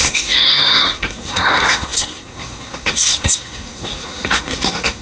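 Pokémon trading cards being handled: soft sliding and rubbing of the cards against each other, with a few small clicks.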